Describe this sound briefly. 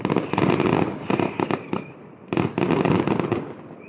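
Fireworks display.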